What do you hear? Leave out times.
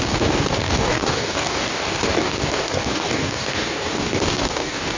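Rain falling.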